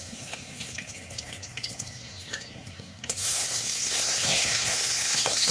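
Sugar frying in hot mustard oil in a wok, faint crackling with scattered pops. About three seconds in, as a spatula stirs it, a loud steady sizzling hiss sets in.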